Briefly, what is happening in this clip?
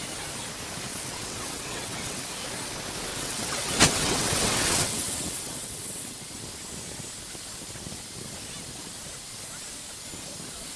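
Angle grinder running with its disc against a steel chisel blade held in a vise.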